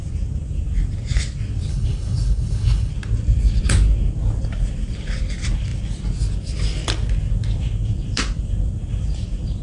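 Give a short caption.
Oracle cards being handled one at a time: card stock sliding and rubbing.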